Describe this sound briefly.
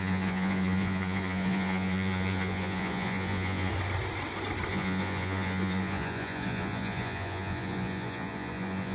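Kubota crawler combine harvester running as it cuts and threshes rice, a continuous engine and machinery drone with a steady low hum.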